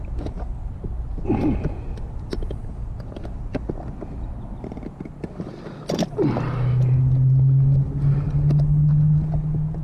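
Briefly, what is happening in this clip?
Water splashing and sloshing as gloved hands work a trapped beaver and its steel trap in shallow water, with scattered knocks from the handling.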